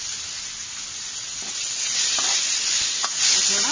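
Chopped tomato sizzling in hot oil in a kadhai. The sizzle grows louder about two seconds in as it is stirred, with two spatula knocks on the pan around three seconds in.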